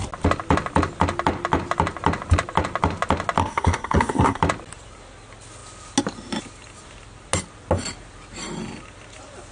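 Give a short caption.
Cleaver chopping minced pork on a wooden chopping board.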